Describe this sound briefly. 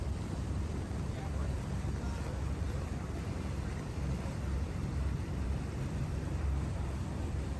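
Small motor launch's engine running steadily with a low drone, with rushing wind and water noise as the boat moves.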